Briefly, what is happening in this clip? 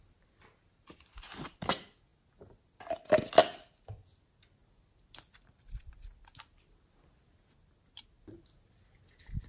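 Small plastic containers being handled and opened by hand: scattered clicks, taps and rustling.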